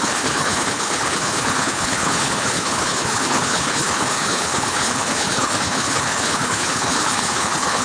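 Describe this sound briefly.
Many weaving looms running together in a weaving shed: a loud, steady, unbroken mechanical din.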